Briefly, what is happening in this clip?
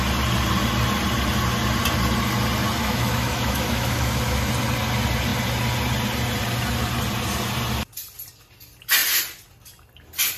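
Chopped shallots deep-frying in oil in a stainless steel pan: a steady sizzle over a low hum.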